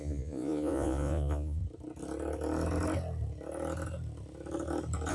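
TVS Apache RTR 160 4V's single-cylinder engine being revved through a carbon-finish aftermarket slip-on muffler held at the exhaust outlet. It is loud, rising and falling in repeated rev blips, with short dips between them.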